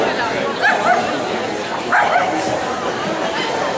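A dog yipping in two short pairs of high calls, one pair about a second in and the other about two seconds in, over a steady murmur of crowd chatter.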